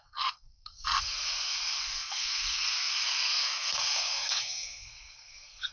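Liquid hitting a hot pan of frying pork curry: a sudden loud sizzle that hisses steadily for about four seconds and then dies away. Two sharp clicks come near the end of the sizzle.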